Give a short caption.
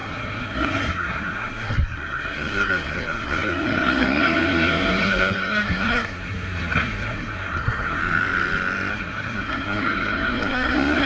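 Honda MX2 motocross bike's engine revving hard under race conditions, its pitch climbing as the rider accelerates and dropping off again into corners, over and over, with wind noise on the helmet-mounted camera.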